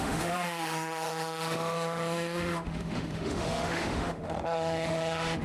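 Citroën Saxo rally car's engine revving hard as it accelerates away. It breaks off briefly about two and a half seconds in for a gear change, then pulls again for a couple of seconds.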